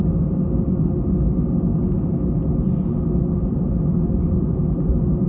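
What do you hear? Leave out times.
Airbus A321-200 cabin noise while taxiing: a steady low rumble with a constant hum from the jet engines at low power. A few faint, short hisses come through now and then.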